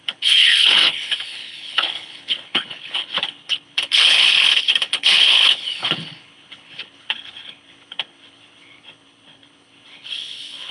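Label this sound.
drill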